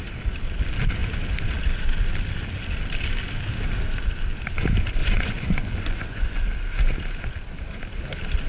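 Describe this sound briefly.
Mountain bike running fast down a dirt forest trail: a steady rushing noise of tyres on dirt and air, broken by sharp knocks and clatters as the bike hits bumps.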